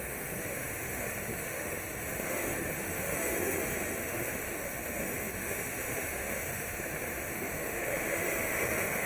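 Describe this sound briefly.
Silent Mode noiseless ground fountain firework spraying sparks with a steady hiss, with no bangs or crackles.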